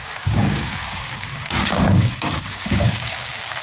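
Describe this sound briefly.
Chow mein noodles with pork and cabbage sizzling in a hot pan, stir-fried with a utensil that scrapes and knocks against the pan at irregular intervals.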